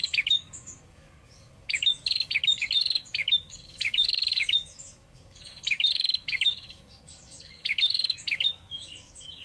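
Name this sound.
tailorbird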